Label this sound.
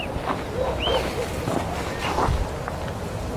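bird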